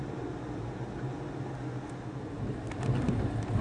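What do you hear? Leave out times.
Running noise of a moving passenger train heard from inside the coach.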